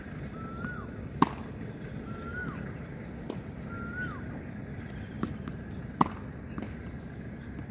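Sharp pops of tennis balls during ball-machine practice: two loud ones about five seconds apart, with fainter knocks and bounces between. A bird repeats a short rising-then-falling whistle three times in the first half.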